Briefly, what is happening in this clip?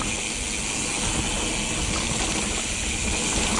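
Steel hardtail mountain bike riding a dirt singletrack trail.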